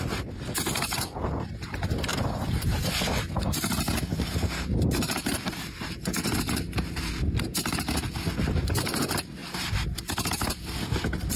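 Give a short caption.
Pneumatic coil roofing nailer driving nails through asphalt shingles: a sharp shot for each nail, fired in quick runs over and over, with scraping as shingles are slid into place.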